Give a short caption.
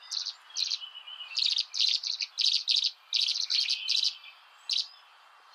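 Small birds chirping continuously: quick runs of short, high chirps with brief gaps between them.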